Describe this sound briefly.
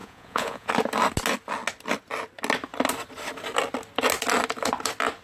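Thin plastic water bottle crackling and crinkling as a small pointed knife saws and slices around its side, in short irregular scrapes with brief pauses. The user finds the knife not sharp.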